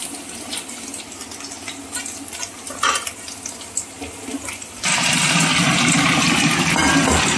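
Paneer cubes frying in hot oil in a steel kadai. A steady sizzle starts suddenly about four and a half seconds in, after a quiet stretch with a few faint clicks, and there are a couple of knocks near the end.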